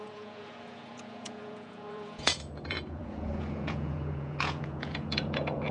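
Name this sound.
metal parts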